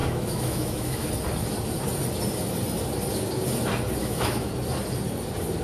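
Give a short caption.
Steel mine cars rolling on rails behind an electric mine locomotive inside a coal-mine tunnel: a steady low rumble with scattered sharp clicks and knocks from the wheels over the track.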